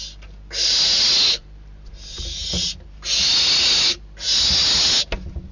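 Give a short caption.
Barn owl chicks giving their hissing, snore-like begging calls.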